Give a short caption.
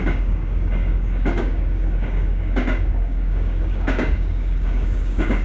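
A train running along the line, heard from inside the carriage: a steady rumble with the clickety-clack of the wheels over the rail joints.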